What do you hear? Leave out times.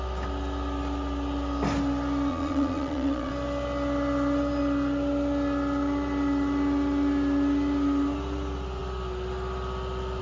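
Heavy equipment's engine running steadily, with a strong droning tone over it that swells and drops away several times.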